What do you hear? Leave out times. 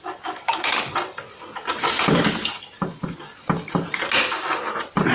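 Hands handling and pulling wiring on a stripped turntable's metal deck plate: irregular clicks, light knocks and rustling scrapes of wires and small parts.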